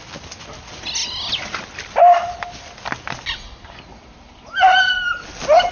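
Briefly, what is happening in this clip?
Beagles barking as they hunt rabbit through brush.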